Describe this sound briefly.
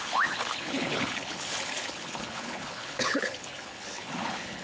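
Elephants drinking and wading at a waterhole: water trickling, pouring and splashing as trunks draw it up and empty it into their mouths, with scattered short knocks and splashes throughout.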